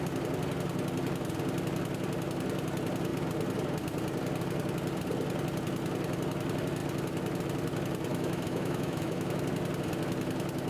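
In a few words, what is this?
lawnmower engine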